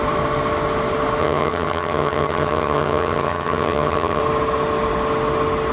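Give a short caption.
Bridgeport Series 1 vertical milling machine running, a steady motor hum with several high steady whine tones.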